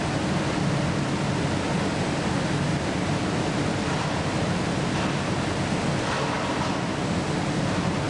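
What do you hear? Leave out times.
Water rushing and splashing through a fruit-packing flooder tank, a steady, unbroken noise with a low machine hum underneath.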